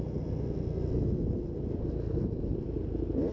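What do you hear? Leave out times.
Dirt bike engine running while riding along, its note rising and falling with the throttle.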